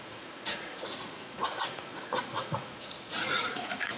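Dry-erase marker squeaking and scratching in short strokes as letters are written on a panel coated with dry erase paint.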